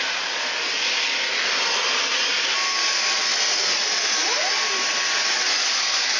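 Cordless stick vacuum cleaner running steadily as it is pushed over a hard floor: an even rushing hiss with a thin high motor whine.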